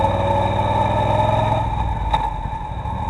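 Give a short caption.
Motorcycle engine running under way, heard from a bike-mounted dashcam. Its pitch climbs steadily several times, each climb broken by a brief drop, as with upshifts while accelerating.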